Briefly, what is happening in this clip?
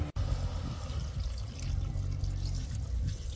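Meat frying in a pot on a camp stove.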